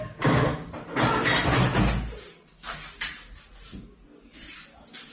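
Kitchen utensils being picked up and handled, with a run of loud knocks and scrapes over the first two seconds, then a few fainter clunks.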